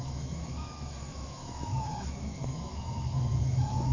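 ATOM delta 3D printer printing: its stepper motors whine in tones that glide up and down as the print head moves, over a steady low hum.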